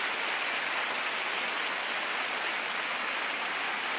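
Arena audience applauding steadily at the end of a figure skating program.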